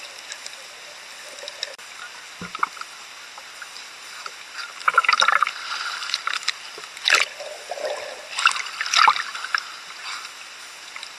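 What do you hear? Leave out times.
Water splashing and sloshing around a waterproof camera housing as it moves with snorkelers at the surface.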